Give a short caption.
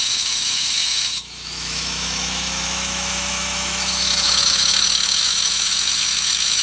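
Electric angle grinder cutting granite, running as a steady harsh grind.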